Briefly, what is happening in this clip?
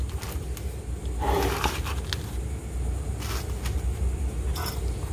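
Flattened cardboard sheets sliding and scraping on a concrete floor as they are laid out, in a handful of short strokes.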